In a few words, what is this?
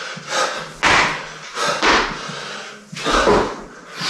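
footsteps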